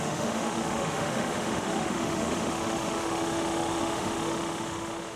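Steady street noise with the low hum of an idling engine.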